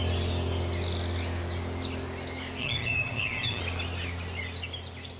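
Birds chirping and whistling over a low steady hum, a background nature-ambience track that fades away toward silence near the end.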